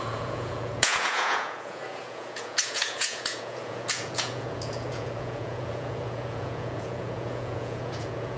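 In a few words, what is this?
rifle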